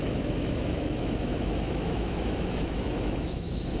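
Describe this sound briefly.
Onboard sound of a go-kart lapping an indoor track: its engine running hard close to the microphone, with short falling tyre squeals in the corners several times.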